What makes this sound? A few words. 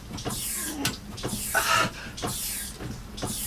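panting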